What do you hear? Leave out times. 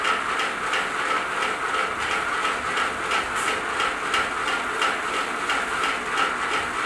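Ceiling fan running steadily: an even whir with a fast, regular ticking.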